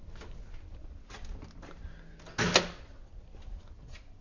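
Footsteps and handheld-camera handling noise, with a few light knocks and one louder clunk about two-thirds of the way through as a door is opened.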